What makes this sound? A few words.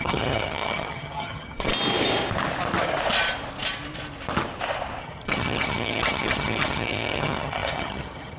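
pistol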